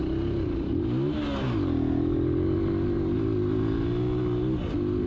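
Motorcycle engine running steadily under way. About a second in, its revs dip and then climb back up.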